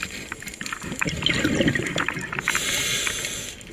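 Underwater sound on a scuba dive: scattered sharp crackling clicks, which the diver says are fish feeding, then about three-quarters of the way in a roughly one-second rush of the diver's exhaled bubbles from the regulator.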